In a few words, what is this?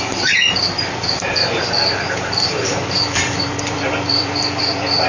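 cricket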